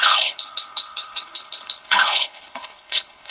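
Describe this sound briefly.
Long metal ladle scraping and stirring in an iron kadai of frying lamb kidneys.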